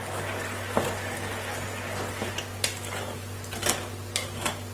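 Wire balloon whisk working through cake batter in a glass bowl: soft wet squishing with a few scattered clicks of the wires against the glass.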